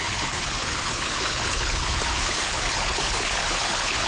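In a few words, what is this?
stream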